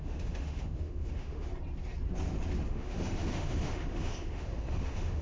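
Tatra KT4D tram heard from inside the passenger car while running along the track: a steady low rumble of wheels and running gear, with a rattle and rush that grows louder about one and a half seconds in.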